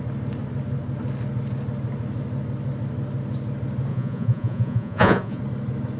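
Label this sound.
car engine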